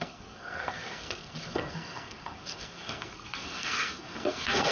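Handling noise: rustling and scattered small clicks as a hand strokes a cat's fur and the camera is moved about, with a louder stretch of rubbing noise near the end.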